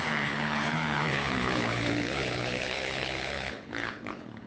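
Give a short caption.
Dirt bike engine revving hard and held at high revs as it climbs a steep hill, its pitch wavering slightly.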